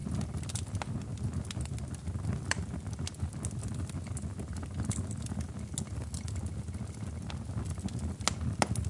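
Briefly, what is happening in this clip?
Wood fire burning in a fireplace: a steady low rumble of flames with scattered sharp crackles and pops.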